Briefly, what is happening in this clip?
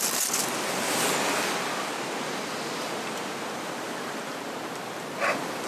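Steady wind rushing through the woodland trees.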